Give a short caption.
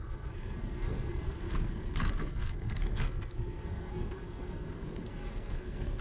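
Bicycle rolling along a paved trail: a steady rumble of tyres on asphalt and wind on the action camera's microphone.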